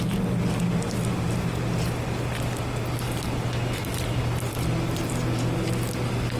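Merauke blue-tongued skink chewing leafy greens such as arugula and bok choy: an irregular run of small wet crunches and clicks from its jaws.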